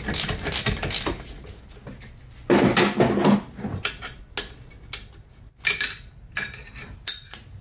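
Metal-on-metal clinks and scraping of a hand tool and parts against a snowmobile engine's magneto flywheel: a run of quick light clicks, a louder scrape about two and a half seconds in, then several single clinks.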